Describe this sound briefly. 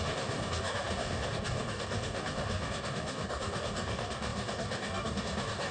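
Reading T-1 class 4-8-4 steam locomotive No. 2102 running along the track, heard from a car driving alongside. Its sound is mixed into a steady rushing of road and wind noise.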